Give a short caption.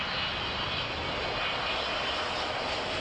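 Jet airliner passing close, its engines running loud.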